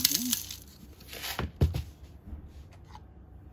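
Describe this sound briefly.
Dry rice and lentil halim mix poured from a jar into a steel measuring cup, rattling.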